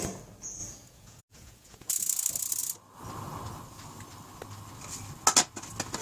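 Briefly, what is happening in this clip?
A steel lid being handled and set on a frying pan.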